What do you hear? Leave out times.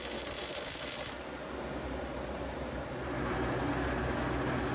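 Wire-feed (MIG) welding arc crackling and hissing in four bursts.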